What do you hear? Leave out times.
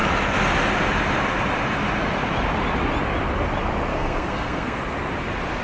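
Large car carrier passing close by.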